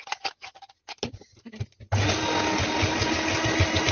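A few short knocks and clatter, then about two seconds in an electric hand mixer switches on and runs steadily, its beaters working cake batter in a steel bowl.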